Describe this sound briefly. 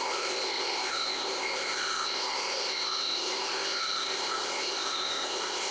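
Electric angle grinder with a wire wheel running steadily as it scrubs rust off a rusty metal bandsaw table.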